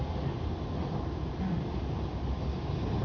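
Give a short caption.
Inside-the-car running noise of an Odakyu 1000 series electric train at speed.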